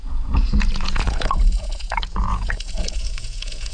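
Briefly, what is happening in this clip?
Underwater water noise heard through a camera housing as a freediver swims up from the seabed.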